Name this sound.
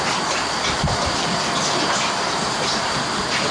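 household objects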